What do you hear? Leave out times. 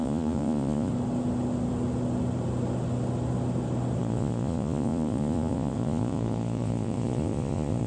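Harbin Y-12E's twin turboprop engines and propellers heard from inside the cabin during descent.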